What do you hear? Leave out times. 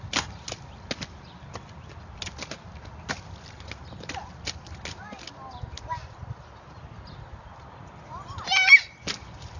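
Children in rubber rain boots stomping and splashing in a shallow rain puddle: a long, irregular run of sharp splashes and slaps on wet pavement.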